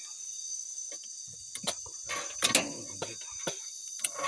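Night insects chirring steadily, with irregular knocks, clicks and scrapes as a large stingray is handled on a net in the bottom of a boat.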